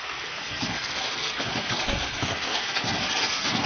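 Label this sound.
model train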